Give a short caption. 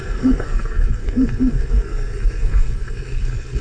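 Muffled underwater noise of water moving around a submerged camera.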